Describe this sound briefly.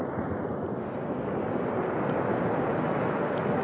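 Aerial fireworks display.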